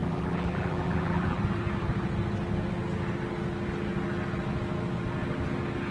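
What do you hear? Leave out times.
Steady drone of engines running, with a couple of steady hums held over a noisy rumble.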